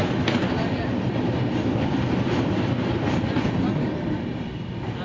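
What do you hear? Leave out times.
Passenger train running at speed, heard from inside a carriage: a loud, continuous rumble with wheels clacking over the rails.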